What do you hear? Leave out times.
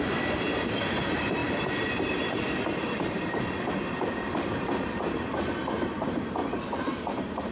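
Freight train of tank cars passing, its steel wheels clacking over the rail joints in a steady rhythm.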